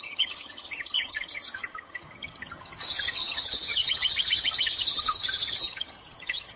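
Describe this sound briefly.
Common nightingale singing: long, dense, high rattling trills alternate with short bursts of rapidly repeated notes. A steady high-pitched tone runs underneath.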